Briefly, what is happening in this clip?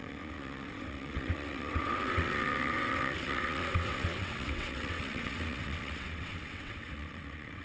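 Suzuki DRZ400SM's single-cylinder four-stroke engine under way, revs rising and falling as the rider accelerates and eases off.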